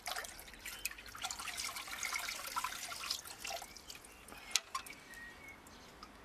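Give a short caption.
Water sloshing, trickling and dripping as a clear plastic box is dipped into a tub of water and lifted out, with irregular small splashes and drips throughout.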